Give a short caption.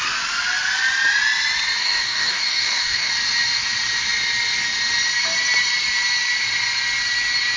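Blade mCX micro coaxial RC helicopter hovering and flying, its small electric motors and rotors giving a steady high-pitched whine.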